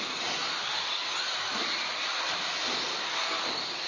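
Several electric radio-controlled off-road cars racing on a carpet track: a steady high hiss of motors and tyres, with faint motor whines rising and falling as the cars accelerate and brake.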